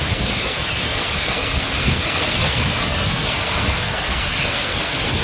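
Aerial cable car cabin pulling into its station: a steady, uneven rumble of the cable and running gear, mixed with wind gusting on the microphone.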